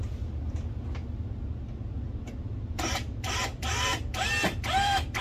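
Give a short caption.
Cordless drill run in a series of short trigger pulses.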